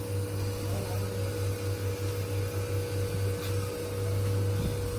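Steady hum of an electric motor running without a break, a low drone with a constant whine above it.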